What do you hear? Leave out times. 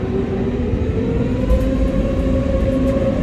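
Airbus A320neo's CFM LEAP-1A engines spooling up for takeoff, heard inside the cabin.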